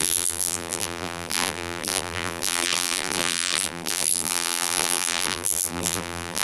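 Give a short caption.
Loose British coins, mostly pound coins and 50p pieces, being raked, picked up and stacked by hand on a desk.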